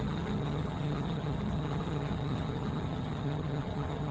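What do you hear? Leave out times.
CFM Streak Shadow microlight's engine and pusher propeller.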